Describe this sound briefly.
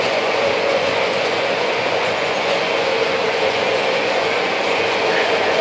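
O gauge model freight train rolling along three-rail track: a steady rattle and rumble of wheels and cars on the rails.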